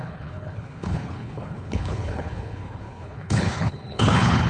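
Volleyballs being struck and bouncing on a hard sports-hall floor: a few separate sharp thuds, then a louder, busier run of hits in the last second and a half.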